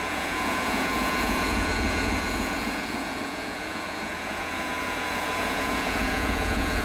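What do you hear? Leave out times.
AirCraft PowerGlide cordless hard floor cleaner running, its twin rotating microfibre scrubbing pads spinning against an Amtico floor.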